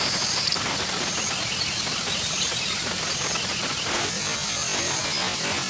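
Rural outdoor ambience: a steady background hiss with short, high-pitched chirps recurring every second or so.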